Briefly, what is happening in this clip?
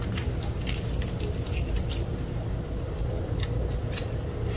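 Clear slime being worked by hand, with an irregular run of small sticky clicks and pops as it is folded and squeezed, over a faint steady low hum.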